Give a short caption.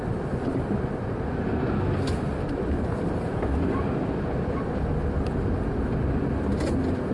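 Car engine revving and tyres spinning in packed snow, heard from inside the car, as the stuck car is rocked back and forth to drive it free. A few short knocks come now and then.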